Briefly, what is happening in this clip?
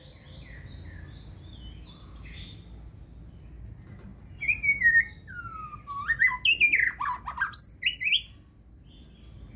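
White-rumped shama singing in the wild-type 'forest voice' style.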